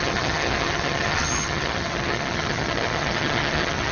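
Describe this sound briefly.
Electric motor and propeller of an FPV Raptor RC plane heard from its onboard camera: a steady whine in several pitches over a loud rush of wind on the microphone.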